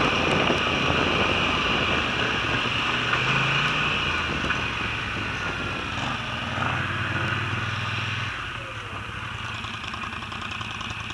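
ATV (quad) engine running over a rough dirt trail, then easing off to a quieter, steadier idle about eight and a half seconds in as the machine slows and stops.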